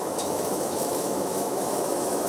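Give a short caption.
Handheld gas kitchen torch burning with a steady, even hiss as its flame sears a fish fillet on a metal tray.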